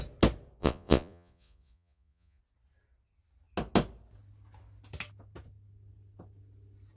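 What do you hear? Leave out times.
Claw hammer driving nails into fiber cement lap siding.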